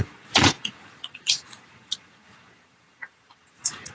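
A few sharp crackles and clicks of plastic and foil card-pack wrappers being handled, the loudest about half a second in, with fainter ones spread out after it.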